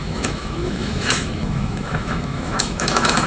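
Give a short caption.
Small neodymium magnet balls clicking as they snap together and are pushed into place on a table, in irregular sharp clicks.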